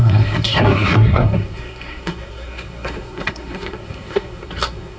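Washing machine detergent drawer and detergent container being handled: a clatter of plastic knocks in the first second and a half, then a series of small separate clicks and taps. A low hum runs underneath at the start and stops about one and a half seconds in.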